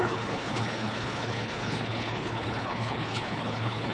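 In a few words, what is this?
car horn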